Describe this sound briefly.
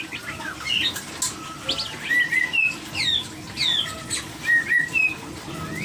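Caged white-rumped shama singing: a run of short, varied chirps and whistles, broken by a few short harsh sounds.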